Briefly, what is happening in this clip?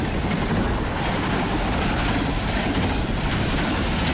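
Express passenger train passing at about 107 km/h, the coaches' wheels clattering over the rails with a loud rush of noise.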